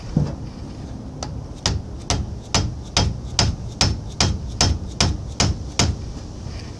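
Sharp hammer blows on a pipe wrench that grips a seized nut on an old South Bend lathe's change gear, struck to shock the nut loose. They come in an even run of about eleven, some two and a half a second, then two more near the end.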